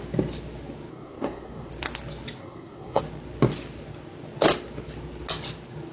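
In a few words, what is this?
slime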